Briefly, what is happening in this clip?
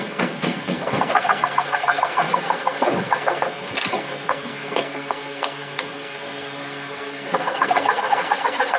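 Hand saw cutting into a pine board in three spells of quick rasping strokes. Between the spells come a few sharp knocks of wood on the tabletop, over a faint steady hum.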